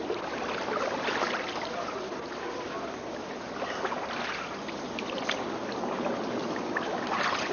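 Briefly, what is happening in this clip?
A small boat being paddled through floodwater: water sloshing and lapping around the hull, with a sharper paddle splash now and then.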